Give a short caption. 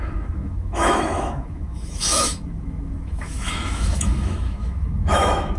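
A man's heavy breaths and exasperated sighs.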